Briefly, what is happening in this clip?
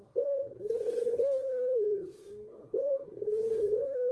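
A caged collared dove (Indonesian puter) coos over and over.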